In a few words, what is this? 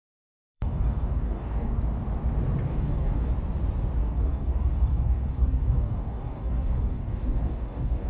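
chime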